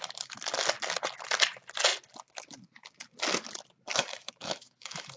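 Foil trading-card pack wrapper crinkling and tearing in the hands as it is opened, in a series of irregular crackly rustles.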